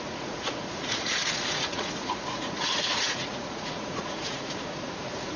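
Thin tissue paper rustling in two short bursts as leftover gold leaf is tucked back between the interleaving sheets of its packet.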